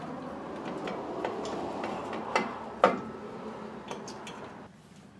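Steel drum-brake parts clinking and knocking as a brake shoe and its hardware are handled and set into place: a few sharp metallic clicks, the loudest about three seconds in, fading out near the end.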